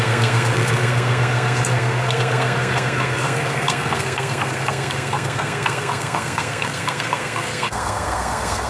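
Gasoline pouring from a plastic gas can into a small engine's fuel tank: a steady pour that thins out, then a run of quick glugs, about three a second, as air gurgles back into the can.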